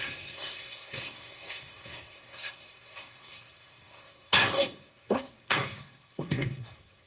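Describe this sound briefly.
Slotted steel spatula scraping and knocking against a steel karahi as mutton liver is stir-fried, with irregular strokes, several in quick runs.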